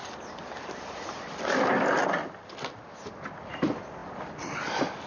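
Gear being shifted about in the back of a van: a loud rustling scrape lasting just under a second, about one and a half seconds in, then a single knock a couple of seconds later, with small clatters around them.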